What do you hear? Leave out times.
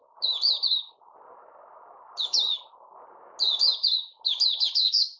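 White-eye calling in its cage.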